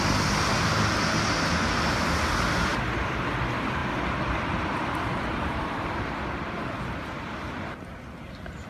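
Road traffic on a wet city street: a steady wash of car and tyre noise. It eases off abruptly about a third of the way in and again near the end.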